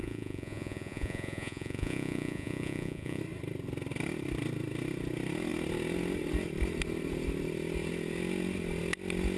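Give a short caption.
2011 Suzuki LT-R450 quad's single-cylinder four-stroke engine running under way, its revs rising and falling with the throttle.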